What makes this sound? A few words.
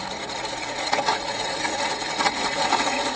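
gear mechanism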